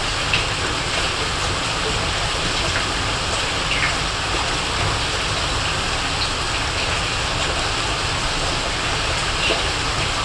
Park am Nordbahnhof, Berlin, Germany - regen bei nacht
rain at night, regen bei nacht